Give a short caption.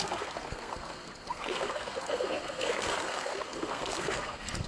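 Stream water flowing and sloshing.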